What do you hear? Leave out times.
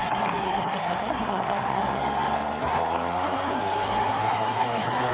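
Comer two-stroke Kid Kart engine at racing speed, heard close up from on board the kart.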